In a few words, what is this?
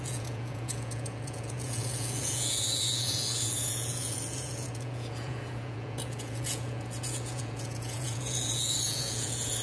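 knife sharpening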